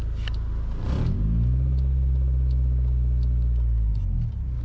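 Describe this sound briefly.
Inside the cabin of a Honda Civic with a swapped H22 four-cylinder VTEC engine, on the move.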